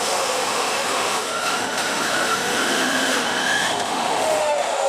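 A 2HP 14-inch abrasive cut-off saw running and grinding through an old aluminium tube-and-fin intercooler core, a loud steady shriek whose motor pitch sags slightly near the end as the blade is pushed through the cut.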